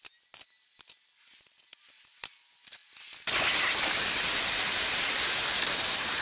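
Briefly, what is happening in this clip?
Scattered light clinks and taps as a steel flat bar is handled and marked.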